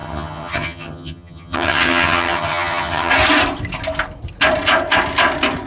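Liquid splashing and sloshing in a large cooking pot as a hand works in it, in loud spells starting about half a second in, with a quick run of sharp clicks shortly before the last spell.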